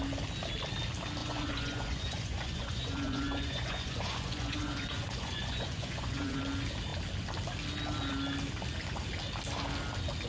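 Heavy rain pouring down with frogs calling. A low croak repeats about every one and a half seconds over fainter, higher croaks.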